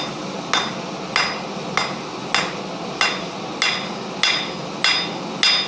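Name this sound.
hammer and anvil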